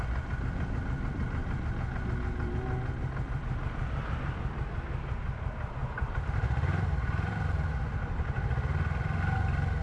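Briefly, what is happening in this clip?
1982 Yamaha XS400 Maxim's air-cooled parallel-twin engine running under way.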